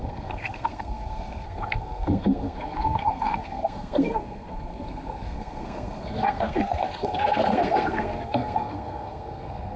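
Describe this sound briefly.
Open canoe being paddled in the rain: paddle strokes splashing in the water, irregular knocks of the paddle against the hull, and a steady low wash of rain and wind. The strokes and splashes come in louder stretches.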